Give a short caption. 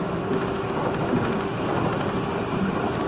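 JR 211 series electric train running, heard from inside the passenger car: a steady rumble of wheels on rail with a steady, even whine held throughout.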